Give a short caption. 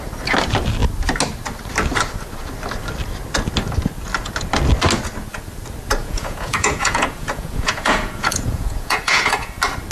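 Irregular clicks, taps and snaps of a screwdriver and plastic clips as a plastic guard is pried out of a car's radiator support, a few sharper snaps standing out among them.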